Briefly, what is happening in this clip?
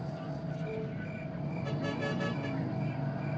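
Engine and road noise heard from inside a moving passenger bus: a steady low drone with a constant high whine.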